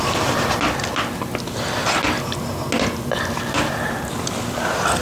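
Metal cutlery clinking and scraping against a plate while scooping rice, with sharp irregular clicks a second or so apart.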